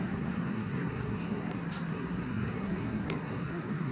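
Steady low background hum and hiss with a couple of faint plastic clicks, one about two seconds in and a sharper one near the end, as small red two-pin battery connector plugs are pushed together.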